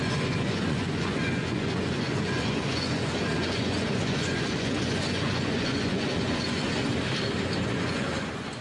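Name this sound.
steam train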